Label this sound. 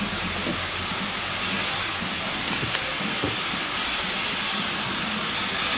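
steam locomotive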